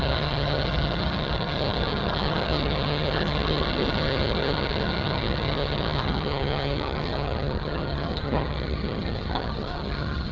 介壽獅子市場, Nangan Township - In the market
In the market, Traffic Sound
連江縣, 福建省 (Fujian), Mainland - Taiwan Border, October 2014